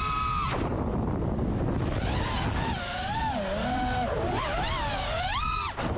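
Motors and propellers of an FPV freestyle quadcopter (Ethix Stout 2306 1750 kV brushless motors) whining, the pitch swinging up and down as the throttle changes, over wind rushing on the onboard microphone. The whine climbs steeply and briefly drops out about five and a half seconds in, then comes back.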